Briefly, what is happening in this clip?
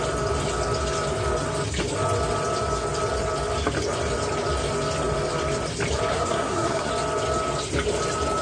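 Electrolux LAI17 17 kg top-load washing machine agitating a load of towels in water.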